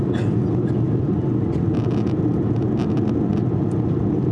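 Airliner cabin noise in flight: a steady low roar of the jet engines and rushing air, heard inside the passenger cabin.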